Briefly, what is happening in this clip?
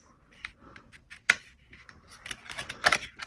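Card stock being handled and folded on a cutting mat.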